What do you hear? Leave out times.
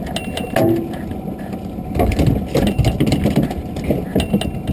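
Small open boat drifting at sea: a steady low rumble of wind and water against the hull, with scattered small knocks and rattles in the boat.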